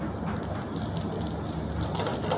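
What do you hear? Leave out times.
Egg fried rice sizzling in a frying pan over a gas flame as the pan is shaken and the rice tossed, with scattered scrapes and clicks.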